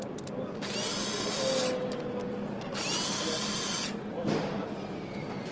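A handheld power tool running in two short bursts of about a second each, each one rising in pitch as it spins up and then holding steady, over a steady hum. A single knock comes about four seconds in.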